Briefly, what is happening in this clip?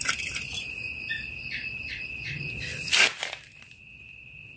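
Metal clicks and clinks of a bolt and tools being handled at an open motorcycle clutch, with a few sharper knocks.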